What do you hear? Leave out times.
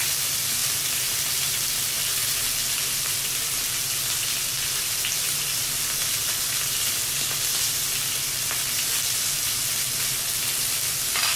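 Pieces of beef, pork and vegetables sizzling on a tabletop grill plate, a steady hiss, with a few light clicks along the way.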